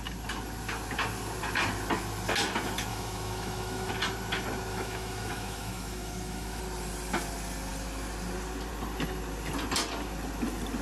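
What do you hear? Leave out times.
Hitachi EX120 hydraulic excavator working: its diesel engine runs steadily under load while the bucket digs and spreads soil.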